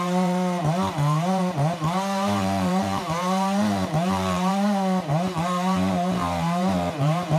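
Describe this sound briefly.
Chainsaw cutting into a large Douglas fir during a bore-cut felling, the engine revving up and down over and over as it works the cut.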